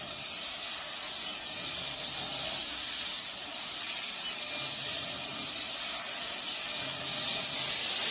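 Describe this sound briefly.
Fiber laser tube cutting machine's cutting head hissing steadily with its high-pressure assist-gas jet as it cuts metal tube.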